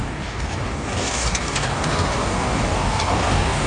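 Siemens S70 streetcar rolling slowly along street-running rails, a steady low rumble with a short run of faint clicks about a second in.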